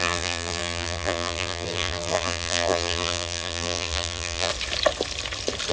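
Fish pieces frying in hot ghee in an aluminium karahi: a steady crackling sizzle, with frequent clicks and scrapes of a slotted metal spoon against the pan as the pieces are turned.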